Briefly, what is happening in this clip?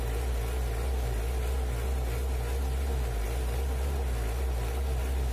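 Mitsubishi L300's 4D56 four-cylinder diesel engine running steadily, just after its injection pump has been adjusted; the mechanic judges the throttle response now crisp.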